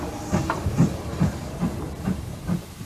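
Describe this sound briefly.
A train running past.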